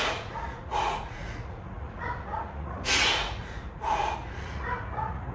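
A man breathing hard through the mouth while pressing a barbell through bench-press reps: four forceful breaths in two pairs about a second apart.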